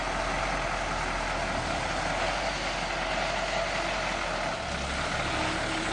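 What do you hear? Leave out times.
Turbocharged Caterpillar 3208 V8 diesel of a mini semi truck running, heard from outside as a broad rush over a low engine hum.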